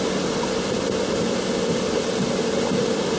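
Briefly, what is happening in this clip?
Steady low mechanical drone holding a couple of tones, heard through water, with scattered clicks and crackles.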